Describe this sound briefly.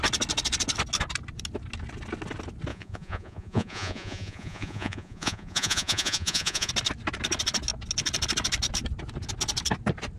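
Hand ratcheting screwdriver driving screws into cross dowels through a plywood plate, with scattered light clicks and knocks of parts being handled.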